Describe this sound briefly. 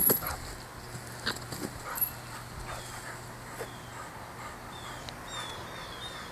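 Mostly quiet. A few short clinks and scuffs from a dog leaping and pulling on a metal chain leash.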